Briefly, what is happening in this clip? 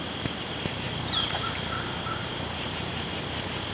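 Steady, high-pitched chorus of insects.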